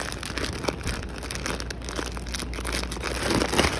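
Clear plastic packaging around mesh laundry bags crinkling and rustling as hands handle it, an irregular crackle.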